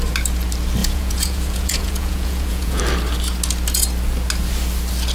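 Small, irregular plastic and metal clicks and light scraping as gloved hands fit the floppy drive and its flat ribbon cable into an opened MSX computer, the sharpest click just after the start, over a steady low electrical hum.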